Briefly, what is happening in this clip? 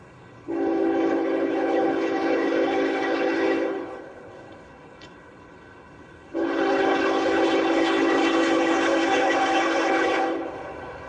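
Norfolk Southern GE ES44AC locomotive's air horn sounding the grade-crossing signal: two long blasts, a short one and a final long one. The horn gives way to the wheels clattering as the double-stack container cars roll past close by.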